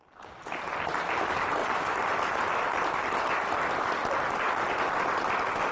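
Audience applauding, many hands clapping. It fades in over the first second and holds steady.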